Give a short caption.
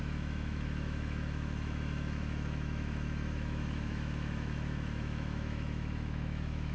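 Kubota compact tractor's diesel engine running steadily at a constant speed.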